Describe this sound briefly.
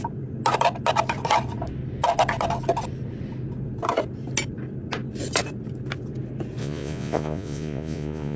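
Metal clinks and scrapes from a stainless steel hand-crank food chopper.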